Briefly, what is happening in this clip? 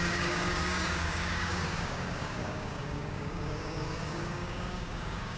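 Several racing kart engines running around a circuit, their pitch repeatedly rising and falling as the karts accelerate and slow for corners.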